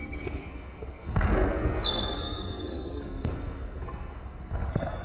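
Basketball bouncing on a hardwood gym floor during play, with sneakers squeaking on the court in two short spells.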